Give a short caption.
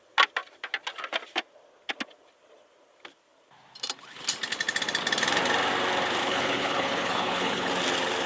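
A series of sharp clicks and knocks.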